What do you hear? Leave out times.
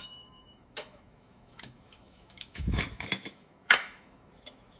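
Kitchen handling sounds: scattered knocks and clinks of dishes, glass and metal on a counter.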